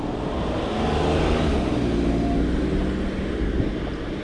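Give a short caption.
Street sound.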